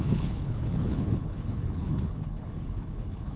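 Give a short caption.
Wind buffeting a windscreened microphone over the low rumble of bicycle tyres rolling on a paved road. A faint high whine comes and goes a few times.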